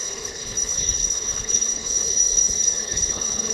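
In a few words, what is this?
drill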